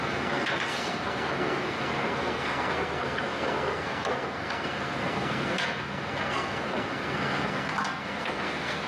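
Steady machinery noise of a dish-room conveyor, with several sharp clinks of china plates and bowls being picked up and knocked together as they are cleared from the belt.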